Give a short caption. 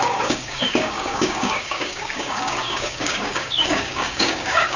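Livestock sounds around sow farrowing crates: scattered short animal calls with a run of sharp clicks and knocks.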